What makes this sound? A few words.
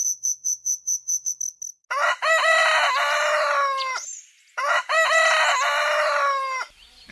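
rooster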